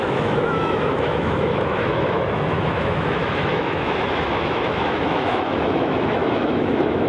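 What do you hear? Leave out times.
Formation of Aermacchi MB-339 jet trainers flying overhead, a steady jet engine noise.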